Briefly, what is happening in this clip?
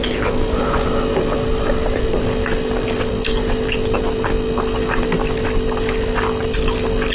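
Close-up chewing and wet mouth clicks of a person eating rice and mutton curry by hand, with many short sharp smacks scattered throughout. A steady low hum runs underneath.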